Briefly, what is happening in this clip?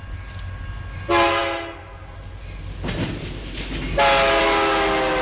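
Freight diesel locomotive air horn sounding a chord.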